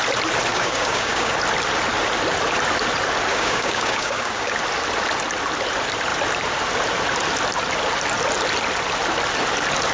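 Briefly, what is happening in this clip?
Swift, high-running trout stream rushing steadily through a riffle.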